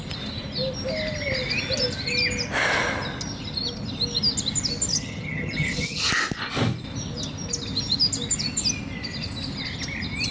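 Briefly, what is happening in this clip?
Birdsong ambience: many small birds chirping and twittering.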